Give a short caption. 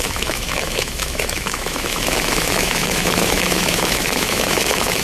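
Steady rain, a dense even patter of drops.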